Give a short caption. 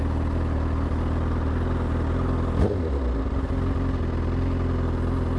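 Suzuki GSX-R1000 inline-four motorcycle engine running steadily.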